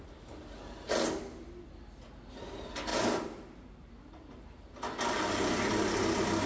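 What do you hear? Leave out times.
Handheld power sander worked against the car's raised tailgate: two brief bursts.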